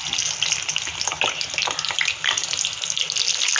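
Smoking-hot oil in a kadai sizzling and crackling as whole small potatoes, pricked with a fork, are dropped in one after another to deep-fry; the sizzle grows louder as more go in.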